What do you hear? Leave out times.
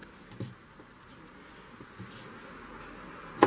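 Large kitchen knife cutting gingerbread on a silicone mat: a few light taps and clicks.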